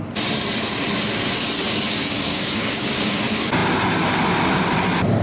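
Lockheed C-130 Hercules's four turboprop engines running at high power, a loud rush of propeller and engine noise with a steady high whine, as the aircraft rolls for takeoff. About five seconds in it changes to a lower, steadier hum.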